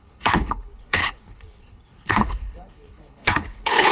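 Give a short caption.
Knives chopping tomatoes on cutting boards, a run of irregular sharp knocks, with chopped tomato pushed off the boards into a large metal pot.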